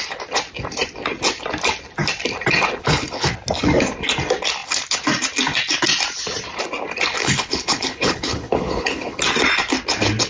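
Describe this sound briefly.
A person chewing braised pork belly with the mouth open: a steady, irregular run of short, wet smacking and clicking mouth sounds, with some crunching.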